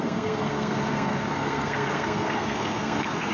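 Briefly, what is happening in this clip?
Heavy vehicle engine running steadily at an even speed, with a few brief knocks.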